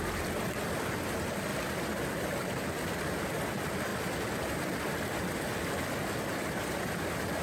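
Water rushing steadily through a narrow rock channel at the top of Gibraltar Falls, pouring down over granite boulders. It gets a little louder near the end.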